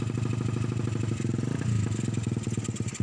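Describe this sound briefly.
Suzuki Satria FU's 150 cc single-cylinder DOHC engine running loud, with exhaust-profile camshafts fitted for both intake and exhaust.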